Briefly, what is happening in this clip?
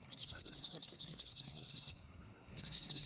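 A mantenan kuning songbird singing its rolling trill ('ngerol'). It gives three long runs of rapid, high, repeated notes, with short pauses between them.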